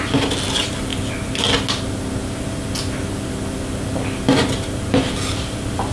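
Scattered soft clicks, taps and rustles of small cut cardstock pieces being picked up and sorted by hand, over a steady low hum.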